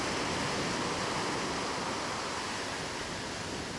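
Ocean surf breaking on a sandy beach: a steady rush of waves, with foam washing up the sand.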